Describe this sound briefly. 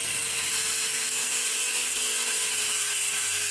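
Angle grinder with a cutoff wheel cutting through a steel drum-brake backing plate. It starts abruptly and runs steadily with a loud hiss of grinding, and its motor whine sinks slowly in pitch as the wheel is loaded in the cut.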